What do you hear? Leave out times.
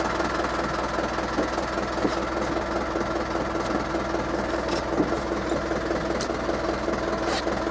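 Forklift engine running steadily at a constant speed, powering the hydraulics of a log splitter mounted on its forks.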